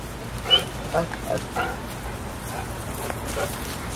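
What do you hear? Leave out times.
Saint Bernard puppies giving a few short yelps and grunts close together.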